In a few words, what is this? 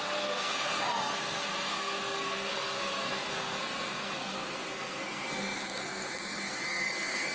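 jet engine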